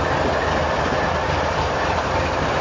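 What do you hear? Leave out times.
Loaded freight train of tank cars rolling slowly past, steel wheels running on the rail, with a brief high wheel squeal.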